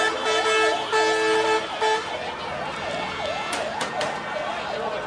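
An emergency-vehicle siren wailing in a fast up-and-down yelp, two to three sweeps a second, with a vehicle horn honking in several blasts over it during the first two seconds.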